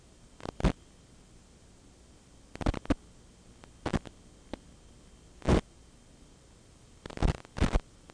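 Steady static hiss broken by sudden loud crackling bursts every second or two, from the audio of an analog FPV video link.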